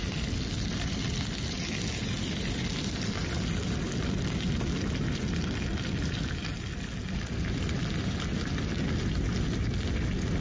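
Pork neck and pork belly sizzling steadily in a grill pan on a portable gas stove, with a fine crackle of spitting fat. A low wind rumble on the microphone runs underneath.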